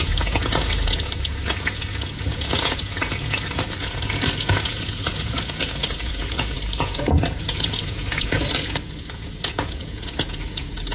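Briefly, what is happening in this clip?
Slices of ham frying in oil in a square pan: a steady sizzle.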